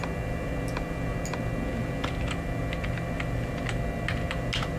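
Scattered keystrokes on a computer keyboard, typing a value into a field, with two louder key presses near the end, over a steady low hum.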